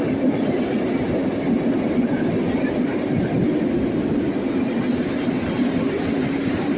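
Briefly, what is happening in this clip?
A long train of locomotive-hauled passenger coaches rolls past a station platform.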